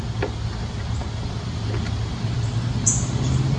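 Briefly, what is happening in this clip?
Light clicks and taps of a carry handle being fitted onto the side of a portable 12-volt compressor fridge.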